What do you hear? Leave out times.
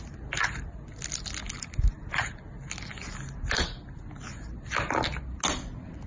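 Hands squeezing clear slime packed with faceted plastic gem beads: a dense, continuous crackling with many small clicks.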